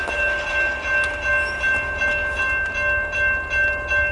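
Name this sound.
crossing bell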